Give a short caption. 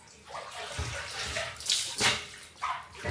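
Water splashing and spattering onto a wet tiled floor in uneven gushes.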